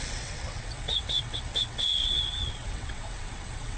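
A bird chirping faintly: a few short high notes about a second in, then one longer, slightly falling note.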